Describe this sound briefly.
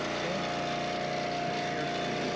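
Dirty Hand Tools 25-ton log splitter's 6.5 hp Kohler engine running steadily.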